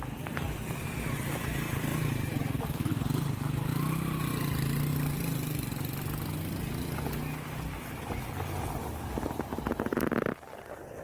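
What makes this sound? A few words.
vehicle engine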